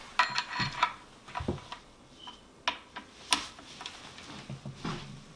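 Ratchet wrench clicking on a sprocket bolt: a quick run of sharp metallic clicks about half a second in, then single clicks and knocks of the tool against the engine.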